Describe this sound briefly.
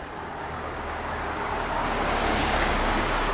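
A car passing by on the road.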